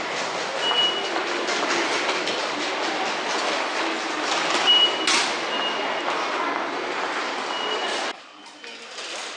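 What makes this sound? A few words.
station ambience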